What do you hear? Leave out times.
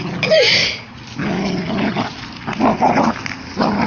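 Two dogs growling as they play tug-of-war over a toy.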